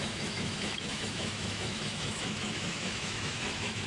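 Steady, loud machinery running noise with a low hum, unbroken throughout.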